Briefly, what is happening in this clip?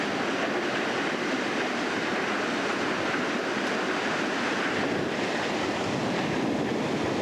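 Tornado winds directly overhead: a loud, steady rush of wind with no letup, carrying debris.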